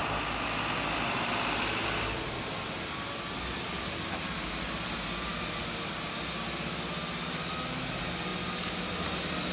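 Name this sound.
truck engine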